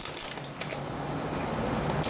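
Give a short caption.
Clear plastic wrapping crinkling and tearing as hands unwrap a rolled diamond-painting canvas.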